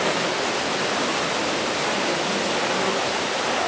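A steady, even rushing noise, like running water.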